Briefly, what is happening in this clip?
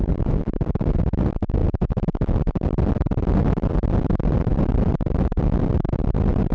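Airbus A320's jet engines at takeoff thrust, heard from inside the cabin during the takeoff roll.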